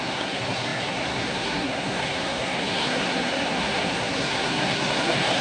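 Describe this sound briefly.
Steady rushing and churning of canal water pushed along the hull of a passing inland push convoy, a motor cargo ship pushing a lighter barge.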